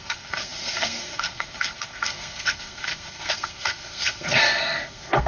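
Hand pepper grinder twisted over a chicken: a run of small, quick crunching clicks as peppercorns are ground, then a louder single knock near the end.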